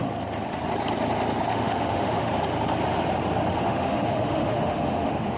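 Al Ghazi tractor's diesel engine running steadily under load, driving a PTO-powered wheat reaper through the standing crop; it grows a little louder about half a second in.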